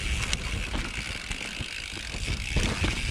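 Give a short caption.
YT Capra enduro mountain bike riding down a dirt forest trail: a continuous rumble of tyres over the ground, with the bike's frame and chain rattling and clicking and the rear hub ticking as it coasts.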